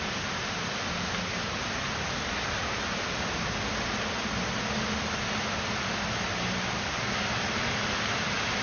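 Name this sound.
rain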